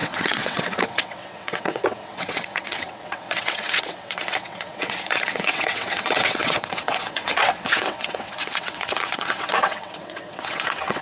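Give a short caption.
Cardboard shipping box and foam packing being opened and emptied: packing tape tearing, cardboard flaps and foam inserts rustling and scraping, with scattered knocks as parts are lifted out and set down.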